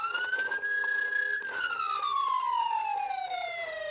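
Police car siren on wail: the pitch rises to its top about a second in, holds briefly, then falls slowly over about three seconds before starting to climb again at the end.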